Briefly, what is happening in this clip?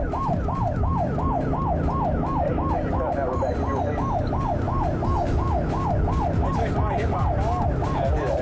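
Emergency-vehicle siren in rapid yelp mode.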